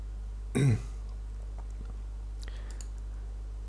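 A man coughs once, briefly, about a second in, followed by a few faint clicks near three seconds, over a steady low hum.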